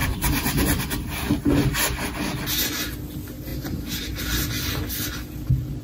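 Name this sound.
paper towel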